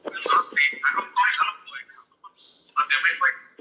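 Speech only: a voice talking in two short bursts with a pause between.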